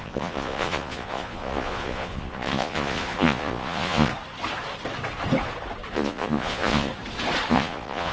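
Water sloshing and splashing around a small fishing boat, with irregular knocks and splashes.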